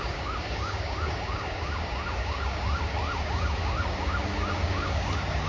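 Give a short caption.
Siemens Desiro VT642 diesel multiple unit running slowly.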